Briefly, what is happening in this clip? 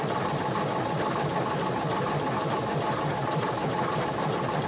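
Ivatt Class 2MT 2-6-2T steam tank locomotive 41241 working a train up the line: a steady, fast, even run of exhaust beats with a steady note running through it.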